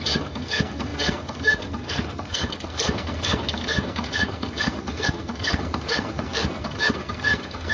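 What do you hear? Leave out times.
Old Ruston & Hornsby stationary diesel engine running steadily.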